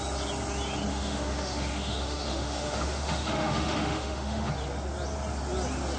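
Diesel engines of CAT hydraulic excavators, one a 320, running steadily as they dig and shift wet earth, with a louder burst of noise about three and a half seconds in.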